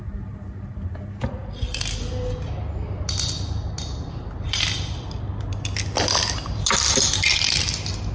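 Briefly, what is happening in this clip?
Aerosol spray can of Tamiya TS-38 Gun Metal lacquer hissing in several short bursts as a plastic model part is sprayed.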